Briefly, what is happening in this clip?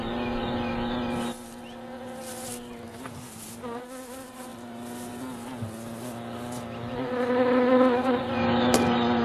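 A steady buzzing drone on one held pitch.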